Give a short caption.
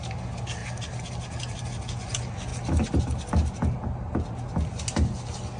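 A wrench clicking and scraping on a threaded fitting at an air conditioner air handler's drain outlet as the fitting is worked loose, in scattered light clicks over a steady low hum.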